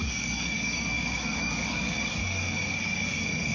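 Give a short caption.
Jet engines of two Dassault Rafale fighters (Snecma M88 turbofans) running on the runway. A steady high-pitched whine sits over a low rumble.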